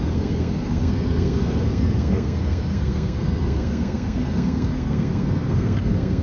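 Delivery truck's engine running close by: a steady low rumble.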